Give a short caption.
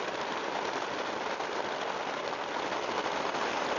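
Wind rushing and buffeting over the microphone of a camera on a moving motorcycle, mixed with the bike's engine and road noise.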